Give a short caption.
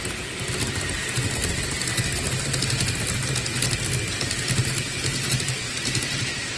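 N gauge model train running on the layout track: a steady, rain-like hiss and clatter of small wheels on the rails.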